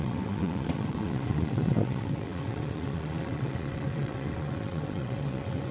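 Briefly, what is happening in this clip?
Backhoe loader's diesel engine running steadily as it handles a concrete barrier block with its front bucket, with a constant high note over the rumble.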